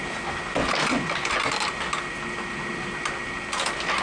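A few irregular light clicks and rustles over a faint steady room background.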